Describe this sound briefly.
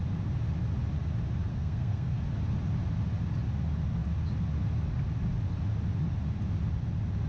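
Boeing 747 cabin noise during the climb after takeoff: a steady low rumble of the engines and rushing air, heard from inside the cabin.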